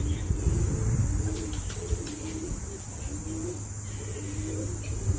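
Steady high-pitched chirring of crickets, with low pigeon cooing repeating about once a second and a low rumble underneath.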